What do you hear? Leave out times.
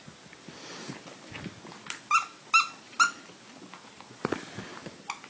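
A puppy at play with a plush toy.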